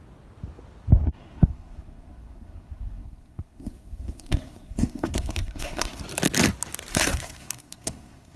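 A sharp knock about half a second in, then a smaller one; from about three and a half seconds in, dense crackling and rustling of dry pine needles and sticks being handled and piled onto a debris shelter.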